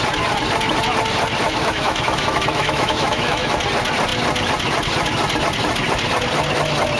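Vintage Niel tractor engine idling steadily with a rapid, even beat.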